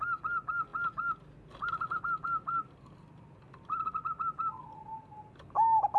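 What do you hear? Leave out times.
Zebra dove (perkutut, a local Javanese 'Majapahit' bird) calling.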